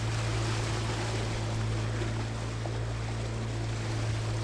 surrounded by sand, wather, camels and some hidden crocodiles